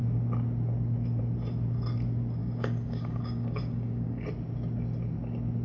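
A person chewing a bagel with cream cheese: scattered small mouth clicks over a steady low hum.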